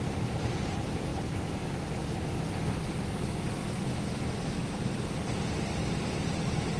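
6.2-litre direct-injection V8 marine engine idling steadily at about 600 rpm.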